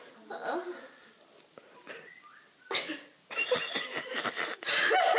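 A woman laughing: a short sharp burst at the start, a near-quiet pause, then stifled breathy giggles that break into loud laughter about two-thirds of the way in.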